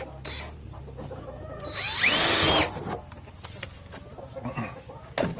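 Cordless drill boring an 11/32-inch hole through the wall of a plastic 55-gallon drum, running for about a second with its pitch rising and then falling. Chickens cluck a couple of times near the end.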